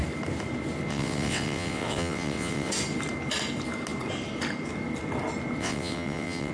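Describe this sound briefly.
Hand-eating sounds: chewing and scattered light clicks of fingers and food against a plate.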